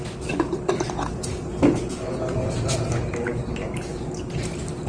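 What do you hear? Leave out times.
Syrupy red nata de coco cubes sliding and plopping out of a glass jar into a colander, with dripping syrup and a few light knocks of jar and bowl.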